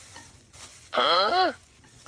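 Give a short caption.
Silicone spatula stirring and scraping a stiff purple dough in a glass bowl, with small clicks against the bowl and rustling plastic gloves.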